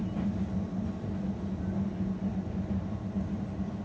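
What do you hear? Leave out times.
Toyama Chiho Railway 10030-series electric train heard from inside the driver's cab, accelerating.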